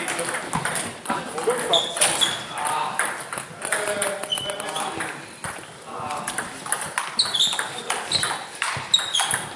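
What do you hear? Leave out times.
Table tennis rallies: the ball clicking off the paddles and the table in quick back-and-forth strokes, with pauses between points. Indistinct voices run underneath.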